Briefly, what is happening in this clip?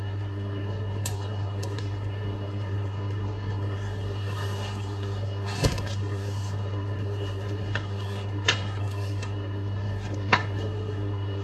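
Dishes and cutlery clinking now and then over a steady low hum.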